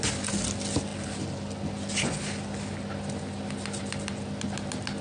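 A metal nail pusher scraping in a small jar of nail glitter and tapping against a plastic nail-tip stick, with a quick run of light clicking taps near the end as loose glitter is knocked off the tip.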